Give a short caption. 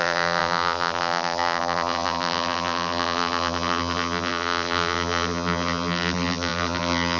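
Small 94 cc two-stroke chainsaw engine (a Russian Druzhba-4 Elektron) driving a homemade kart, running steadily with its pitch rising and falling as the throttle is opened and eased off.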